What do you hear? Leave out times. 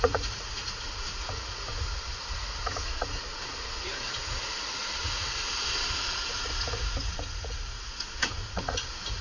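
Noise aboard a small motorboat on the water: a low rumble that rises and falls, with water washing around the hull and a few faint knocks.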